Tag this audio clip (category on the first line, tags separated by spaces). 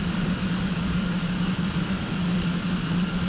Soundscapes > Nature
alice-holt-forest field-recording meadow natural-soundscape soundscape